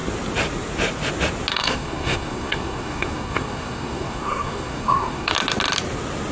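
Cat pawing and clawing at a laptop screen: scattered light taps and clicks, then a quick flurry of scratchy taps about five and a half seconds in, the loudest moment. Two faint short bird chirps come from the bird video on the laptop just before the flurry.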